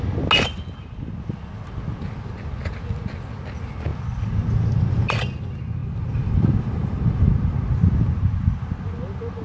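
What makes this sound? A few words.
baseball impact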